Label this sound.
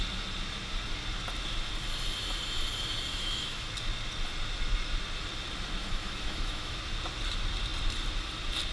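forge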